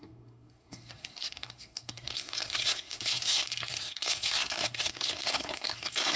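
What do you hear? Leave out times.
Foil Panini Mosaic football card packs being handled and torn open. Light taps and crinkles come first.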